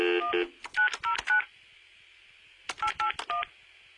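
Telephone keypad dialing tones: a steady tone of about half a second, then two quick runs of short beeps, about four in each run, some two seconds apart.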